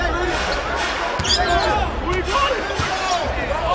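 Basketball game sound in a large arena: a steady crowd murmur, with short squeaks of sneakers on the hardwood court and the ball bouncing. A sharp knock comes about one and a half seconds in.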